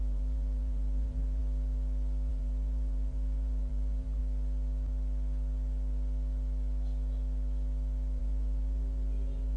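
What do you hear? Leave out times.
Steady electrical mains hum: a low drone with a stack of higher overtones, unchanging throughout.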